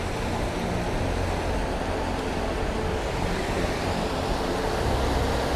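Water rushing steadily over a small river weir, an even, loud roar with a strong low rumble.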